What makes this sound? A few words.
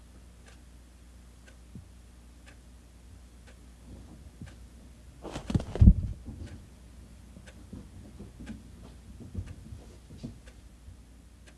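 clock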